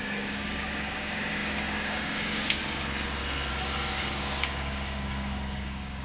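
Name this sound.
robot motor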